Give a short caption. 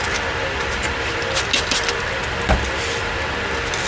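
A steady low hum of room tone, broken by a few scattered light clicks and taps.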